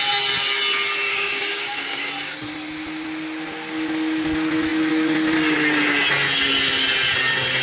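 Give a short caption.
Angle grinder with a thin cut-off disc cutting through thin-walled square steel tube in four harsh, hissing cuts, with the motor's whine running more quietly between them.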